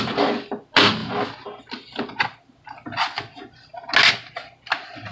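Plastic snap clips of an HP Chromebook 14's case clicking into place as the two halves are pressed together by hand. There are sharp snaps at the start, about a second in and about four seconds in, with fainter clicks between.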